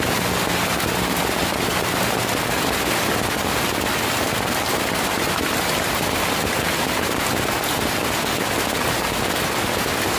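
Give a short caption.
Heavy rain pouring steadily: a dense, even hiss of countless drops with scattered sharper drop hits.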